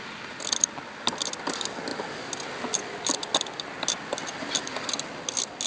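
A 10 mm socket ratchet clicking as its handle is swung back and forth to loosen a seat bolt. The clicks come in short scattered runs, then quicker and louder near the end.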